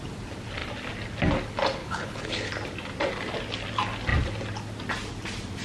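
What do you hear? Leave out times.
Close-miked eating sounds: mouth smacks, swallowing and a sip from a soda cup, with a few sharp clicks.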